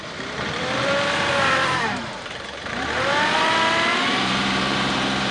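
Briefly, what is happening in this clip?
John Deere 2038R compact tractor's three-cylinder diesel engine at work with its front loader.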